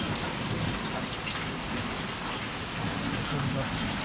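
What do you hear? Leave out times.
Falling snow and small ice pellets pattering steadily on the ground and roofs, with many tiny ticks.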